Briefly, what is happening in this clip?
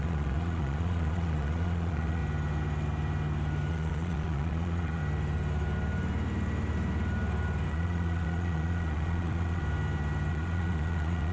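Ursus tractor's diesel engine running steadily while working a field, its note wavering briefly a few times.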